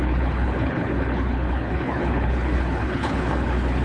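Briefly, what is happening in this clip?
Inside a KiHa 40 diesel railcar, the diesel engine drones steadily along with running noise from the car.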